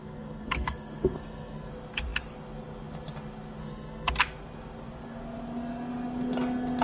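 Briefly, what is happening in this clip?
Computer keyboard keys and mouse buttons clicked at irregular moments, a dozen or so short clicks, some in quick pairs.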